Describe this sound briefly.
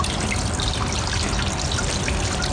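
Water from submersible fountain pumps welling up and splashing at the surface inside a large ceramic pot, a steady trickling with many small drips, over a steady low hum.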